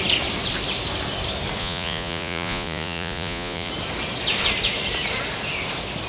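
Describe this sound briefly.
Footsteps walking on a dirt path covered with dry fallen leaves, over a steady outdoor hiss, while small birds call.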